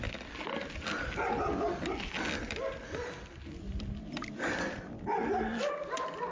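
Dog barking repeatedly, a run of short barks.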